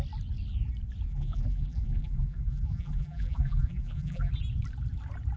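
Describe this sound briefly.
Small waves lapping and splashing against a boat's hull over a low, fluctuating rumble.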